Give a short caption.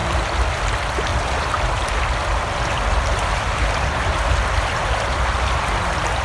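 River water flowing steadily: a continuous, even rushing, with a steady low rumble underneath.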